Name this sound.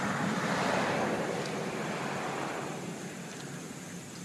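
car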